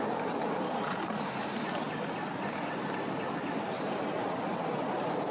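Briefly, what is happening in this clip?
Steady outdoor background noise with a faint high insect buzz.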